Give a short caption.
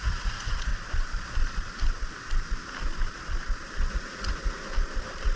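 Wind buffeting the microphone in irregular low gusts, over a steady faint hiss.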